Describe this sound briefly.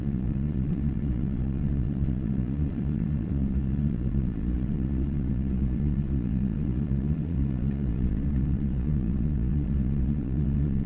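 Steady cabin noise of a Boeing 737-700 on approach, heard from inside the cabin behind the wing: an even low rumble from its CFM56-7B engines and the airflow, with a faint steady whine above it.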